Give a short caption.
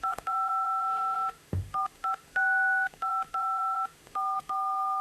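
iPhone dial-pad touch tones (DTMF), one key after another, about thirty presses of varying length picked out as a tune.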